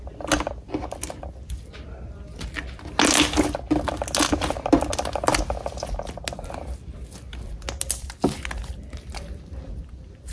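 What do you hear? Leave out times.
Homemade glue-and-cornstarch slime being pressed, poked and stretched by hand, giving irregular sticky pops and crackles.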